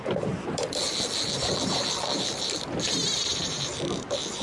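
Fly reel's click-pawl drag ratcheting in a rapid run of clicks while a hooked fish is reeled in, stopping briefly about three seconds in, over wind noise.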